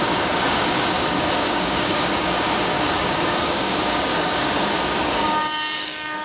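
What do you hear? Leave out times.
Spindle shaper running a glue joint cutter, with a power feeder driving a wooden board through the cut: loud, steady machining noise with a constant hum.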